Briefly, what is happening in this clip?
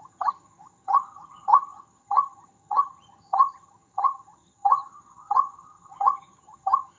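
White-breasted waterhen calling.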